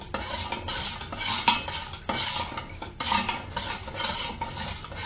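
Metal spoon stirring powdered isotonic drink mix into water in a metal cup, scraping and clinking against the sides in quick, uneven strokes.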